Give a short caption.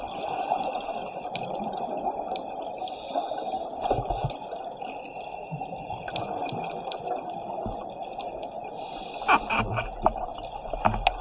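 Underwater ambience picked up by a camera at a dive site: a steady muffled hiss.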